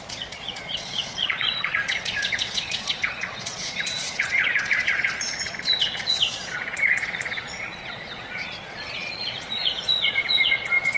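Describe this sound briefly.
Songbirds chirping and singing in rapid trills over a soft background hiss.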